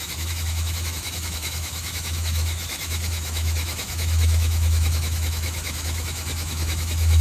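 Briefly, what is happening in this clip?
Hand-drill fire by friction: a basswood drill plug on a northern arrowwood shaft spinning back and forth in the socket of a cedar hearth board, a rubbing grind that comes in strokes.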